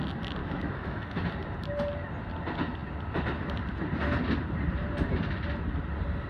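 Shin-Keisei Electric Railway commuter train running at speed, heard from the cab: a steady rumble of wheels on the rails with scattered clicks over the rail joints.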